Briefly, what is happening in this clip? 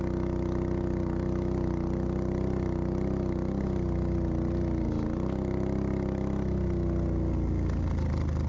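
ATV (quad bike) engine running under way, its note rising and falling with the throttle.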